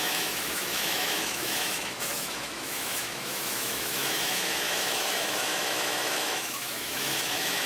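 Consew industrial sewing machine with a roller puller running at speed, stitching a seam through fabric. Steady machine noise, easing briefly about two seconds in and again near seven seconds.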